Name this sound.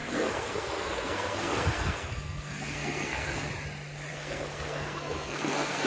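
sea waves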